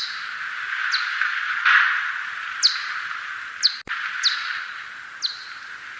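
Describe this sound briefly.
Echolocation calls of a continental whiskered bat (대륙쇠큰수염박쥐, a Myotis species), lowered into hearing range.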